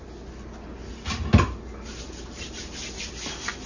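Light rubbing and handling noises, with one short knock about one and a half seconds in.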